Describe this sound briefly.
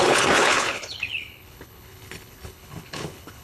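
Bags and a soft-sided cooler handled and loaded into a vehicle's rear cargo area: rustling and shuffling of fabric and straps.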